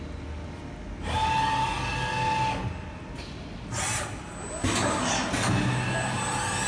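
Spinner PD-CNC turning center running: electric whines from its drives come in short spells, with a few knocks. Near the end a whine rises in pitch as a motor spins up.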